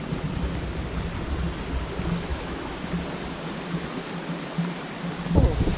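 Waterfall at close range: a steady rush of falling water. Near the end, louder gusts of wind buffet the microphone.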